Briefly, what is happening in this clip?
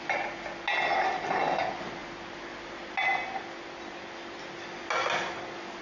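Metal kuih bakar moulds being stacked and a stainless saucepan handled: about eight sharp metallic clinks and clatters at irregular intervals, over a faint steady hum.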